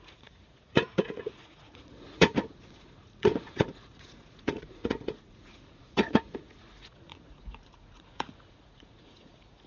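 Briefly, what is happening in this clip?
Kitchen clatter.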